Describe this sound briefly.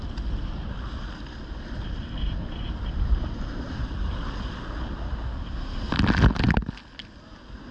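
Surf breaking over rocks and whitewater rushing around a sea kayak, with wind buffeting the microphone.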